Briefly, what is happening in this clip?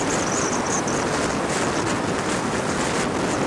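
Wind rushing over a microphone mounted on the outside of a moving car, mixed with tyre and road noise at highway speed.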